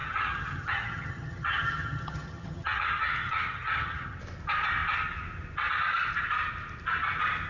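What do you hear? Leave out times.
Turkey call worked by a contest caller, imitating the cutting of an excited hen: fast, sharp clucks and cutts in quick clusters of several notes with short pauses between.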